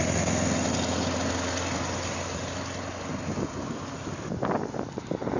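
Scania R620 truck's V8 diesel passing close by: a steady low drone, loudest at first, that fades as the truck pulls away. A steady high whine runs over it, and there are a few irregular crackles near the end.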